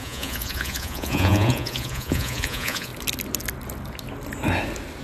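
Something being poured, a faint stream with many small clicks, as food or liquid goes into a container; a brief low voice sound comes about one and a half seconds in.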